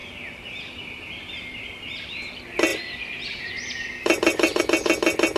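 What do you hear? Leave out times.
Birds chirping.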